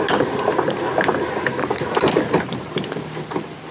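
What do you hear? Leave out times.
Small metallic clicks and rattles of saw chain links being handled on a hand-cranked chain rivet spinner.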